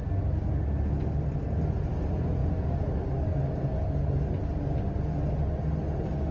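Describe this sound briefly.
Scania L94UB city bus with its 9-litre straight-six turbodiesel running steadily under way, a low, steady drone through the gearbox.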